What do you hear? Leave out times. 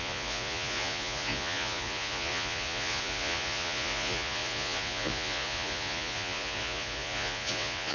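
Sliced bitter melon and fried milkfish sizzling steadily in a frying pan while a wooden spoon stirs them, with occasional sharp knocks of the spoon against the pan.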